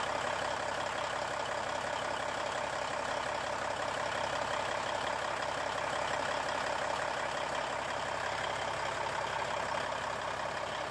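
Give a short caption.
Cummins N14 inline-six turbo diesel in a Peterbilt truck idling steadily, freshly rebuilt after an in-frame overhaul.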